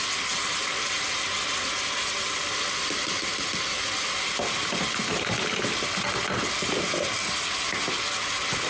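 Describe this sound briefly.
Chicken pieces sizzling steadily as they fry in a pan, with scattered clicks and knocks from seasoning jars being handled and shaken over it.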